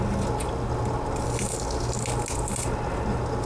Sound effects > Natural elements and explosions
GOREBone-Blue Snowball Microphone, MCU Breaking Bones, Simulated Using Celery Sticks Nicholas Judy TDC
Bones breaking. Created using breaking celery sticks.
Blue-brand, bone, crack, foley